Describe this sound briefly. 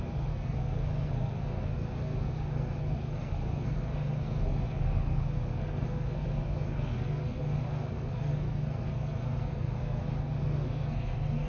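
Steady low mechanical hum of room equipment and air handling, with a faint steady higher tone over it and no distinct events.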